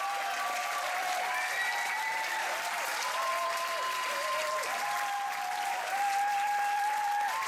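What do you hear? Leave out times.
Theatre audience applauding steadily and loudly during a curtain call.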